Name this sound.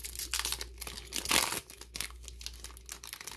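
foil wrapper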